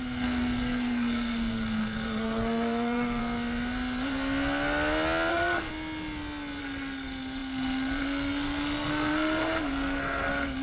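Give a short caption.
Motorcycle engine under way, its pitch climbing and easing repeatedly through the corners, with several sudden drops in pitch as the rider shifts gears. A steady rush of wind and road noise runs underneath.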